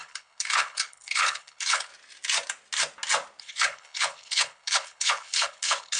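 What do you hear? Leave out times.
A few light kitchen clinks and handling sounds.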